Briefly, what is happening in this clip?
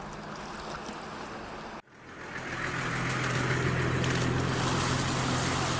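A steady low engine hum over an even rushing noise.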